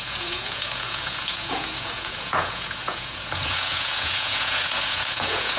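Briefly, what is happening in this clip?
Chopped ginger sizzling and frying in hot coconut oil in a non-stick kadai.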